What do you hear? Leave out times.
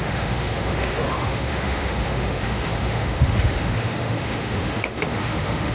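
Fountain water falling and splashing steadily into its basin.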